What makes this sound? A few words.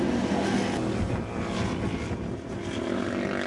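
motorcycle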